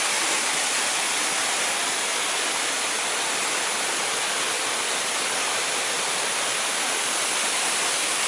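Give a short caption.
Waterfall pouring over a rock ledge into a pool, a loud, steady rush of falling water.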